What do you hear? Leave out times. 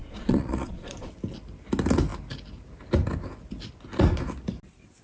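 Hand chisel cutting into hard Japanese zelkova wood.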